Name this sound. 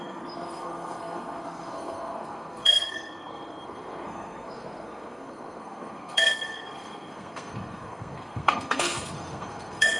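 level crossing bell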